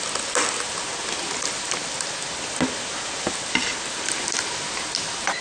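Thick cherry milkshake poured from a blender jar into a glass dessert cup: a quiet pour broken by sharp little clicks and pops at irregular intervals.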